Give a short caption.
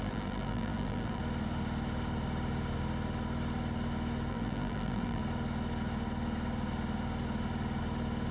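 Pietenpol Air Camper's air-cooled Corvair flat-six engine and propeller running steadily at cruise in flight, a constant drone that holds the same pitch throughout.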